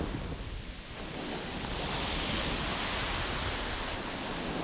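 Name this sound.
ocean waves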